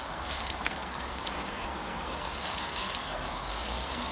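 Breath blown in long puffs into a dry-grass tinder nest holding a glowing ember, with faint crackling and rustling of the grass as the ember is blown up into flame.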